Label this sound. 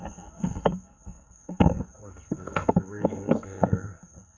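handling knocks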